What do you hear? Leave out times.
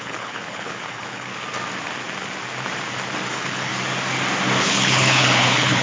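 Steady rain falling on pavement.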